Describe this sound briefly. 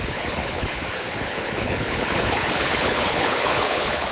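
Small waves breaking and washing up a sandy beach.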